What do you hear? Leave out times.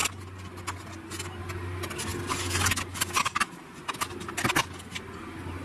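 Scattered clicks and short light metallic rattles from things being handled on a workbench, loudest in a few clusters, over a low steady hum.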